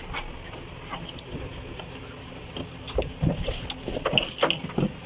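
A towel rustling, with scattered soft clicks and knocks, as hands rub and handle a newborn puppy in it. The sounds get busier about halfway through.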